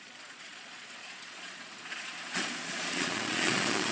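Land Rover Defender 90 driving through mud, its tyres splashing through wet ground. A quieter approach gives way, about halfway in, to a loud rush of mud and water thrown up by the front wheel.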